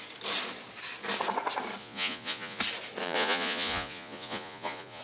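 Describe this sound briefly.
Baby raccoons chittering in several short bursts of rapid clicks, as they crawl about on cardboard and towels.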